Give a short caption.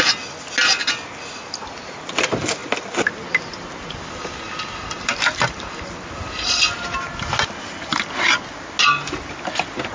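Metal serving fork and spoon clinking and scraping against an aluminium pot and a metal serving tray as pieces of cooked lamb neck are lifted out. Scattered sharp clinks.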